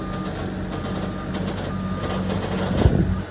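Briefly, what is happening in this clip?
Mini excavator's engine running steadily while its travel alarm beeps over and over as the machine tracks up onto a trailer.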